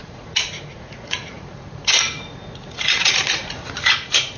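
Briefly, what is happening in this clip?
Small metallic clicks and clinks of a screwdriver and tiny screws on a hard drive's metal parts as its platter clamp is unscrewed and the pieces are handled. The clicks come in scattered bursts.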